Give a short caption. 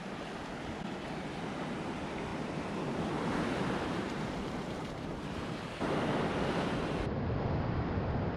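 Ocean surf washing up a sandy beach in swells, with wind rumbling on the microphone.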